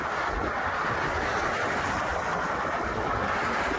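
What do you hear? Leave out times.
Steady wind rushing over the microphone of a moving bicycle, with car traffic running on the roadway alongside.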